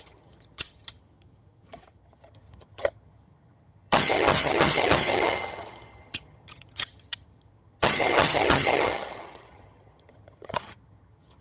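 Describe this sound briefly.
CZ P-10 C semi-automatic pistol fired in quick strings of shots, each string ringing out and echoing off.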